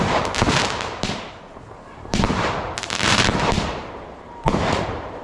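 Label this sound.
firework cake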